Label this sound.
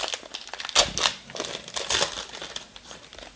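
foil wrapper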